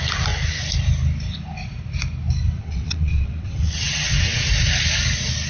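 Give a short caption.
Young macaque eating soft papaya: scattered wet clicks and smacks of biting and chewing.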